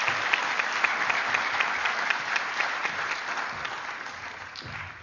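Audience applauding, many hands clapping together, the applause dying away toward the end.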